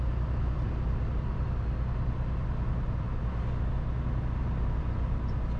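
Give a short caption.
Kenworth W900L semi truck's diesel engine running steadily while driving, heard inside the cab over road noise.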